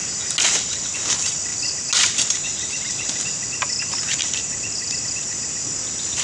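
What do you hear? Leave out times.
Machete chopping at a bamboo pole.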